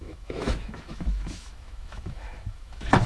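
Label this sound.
cordless drill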